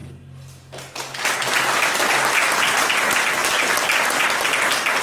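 A brief hush as a brass band's closing chord dies away, then audience applause starting about half a second in and carrying on steadily with many hands clapping.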